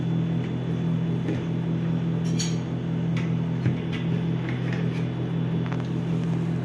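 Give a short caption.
A metal cake server and spoon scrape and clink against a serving tray and a small glass plate as a slice of gelatin is cut and served, giving a few light clinks spread through, over a steady low hum.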